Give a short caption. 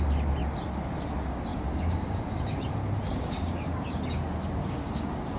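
Mallard ducklings peeping: many short, high chirps scattered throughout, over a steady outdoor background with a low rumble.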